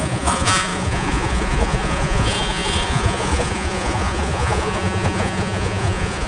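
Street traffic: cars and engines running steadily, with a heavier engine rumble passing about four and a half seconds in. A short high beep sounds about two and a half seconds in.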